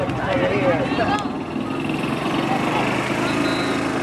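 A small engine runs steadily, with voices calling over it in the first second and a half.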